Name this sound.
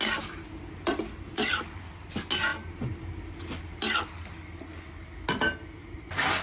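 frying pan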